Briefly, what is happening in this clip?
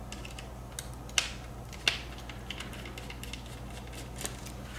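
A small T9 Torx screwdriver turning out the screws that hold the LCD display to a Mercedes W220 instrument cluster board: irregular light clicks and ticks of the driver on the screws and of the plastic-framed board being handled.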